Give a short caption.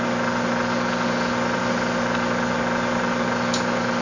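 Kenmore microwave oven running: a steady, even electrical hum that holds unchanged throughout.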